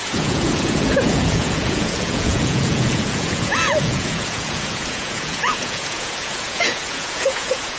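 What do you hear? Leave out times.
Steady rain falling.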